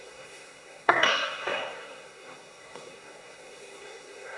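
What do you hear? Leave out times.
Kitchenware clinking.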